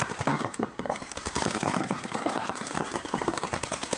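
Paintball markers firing fast, overlapping strings of shots, a dense irregular popping that keeps up throughout.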